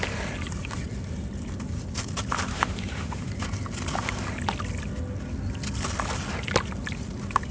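Dry sand-cement chunk crumbled in the hand, with irregular gritty crackles as it breaks and crumbs and powder splashing into shallow water in a plastic tub. A steady low hum runs underneath.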